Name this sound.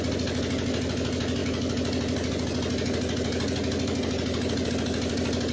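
car engine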